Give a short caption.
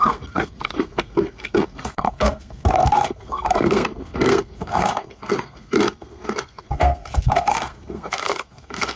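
Chalk being bitten and chewed close to the microphone: a dense, irregular run of crisp crunches as pieces are bitten off and ground between the teeth.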